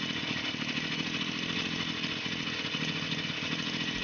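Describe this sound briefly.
The rebuilt two-stroke engine of a Honda UMK40 brush cutter, running steadily at about 2,400 rpm.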